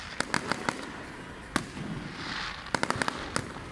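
Fireworks going off: clusters of sharp bangs, a quick run just under a second in, a single one midway and a rapid string of about six near the end, with a hissing crackle in between.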